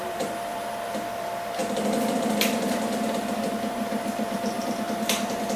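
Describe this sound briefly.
Sixi robot arm's stepper motors running as the joints move, a steady motor whine with scattered clicks.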